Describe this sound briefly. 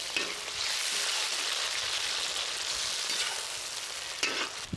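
Sliced onions, tomatoes and green chillies sizzling in hot oil in a large iron kadai, stirred with a metal spatula that scrapes and knocks against the pan.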